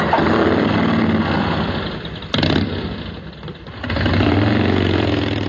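Motorcycle engine revving and accelerating away, its pitch climbing and falling twice, with a sudden loud onset about two and a half seconds in.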